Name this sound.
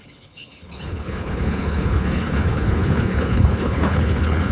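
rooster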